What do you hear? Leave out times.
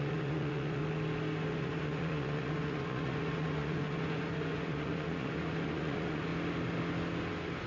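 Tuned 1275cc A-series four-cylinder engine of a 1969 Austin-Healey Sprite with a large-bore exhaust, heard from inside the car as it drives hard.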